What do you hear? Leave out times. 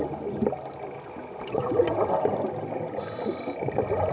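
Scuba breathing heard underwater through demand regulators.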